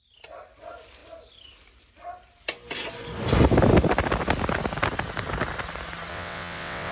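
A 1985 Carrier Round One central air conditioner's outdoor unit starting up: a sharp click, then a loud surge of noise as the unit comes on, settling into steady running with a low hum. The unit is running with its refrigerant charge completely flat.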